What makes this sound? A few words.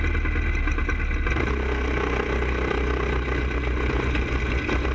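go-kart engine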